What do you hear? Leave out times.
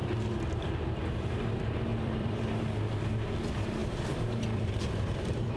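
Mercedes-Benz Actros truck's diesel engine running steadily at low speed as the truck rolls slowly, heard from inside the cab as a continuous low hum.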